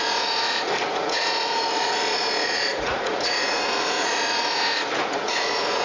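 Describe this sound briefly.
Landis surface grinder running, its wheel grinding the bottom face of a cast straight-edge casting as the table goes back and forth. It is a steady grinding hiss over a machine hum.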